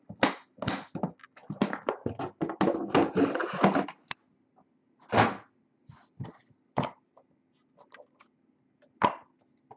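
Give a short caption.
Hands opening a small aluminium briefcase-style card box and handling hard plastic card holders: a string of clicks, knocks and thunks from the case's latches and lid and the cases being set down on a wooden table.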